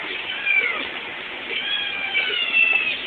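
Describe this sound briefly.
Young kitten meowing again and again in high, thin cries, some short and some drawn out, which the owner takes for a plea for contact rather than hunger.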